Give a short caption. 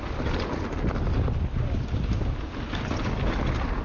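Wind buffeting the action camera's microphone over the rumble of an electric mountain bike's tyres on a dirt singletrack, with frequent small clicks and rattles from the bike as it rides over the rough ground.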